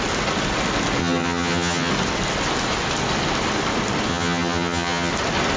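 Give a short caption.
Heavy thunderstorm rain pouring steadily onto pavement and a bus shelter.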